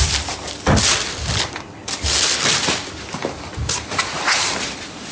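Saree cloth rustling and swishing in irregular bursts as hands unfold and spread it out, with a few soft low thuds.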